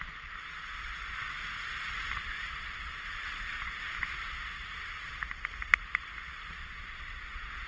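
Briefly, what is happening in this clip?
Alpine skis sliding and carving on groomed snow, a steady hiss with a low wind rumble on the helmet camera's microphone and a few sharp clicks along the way.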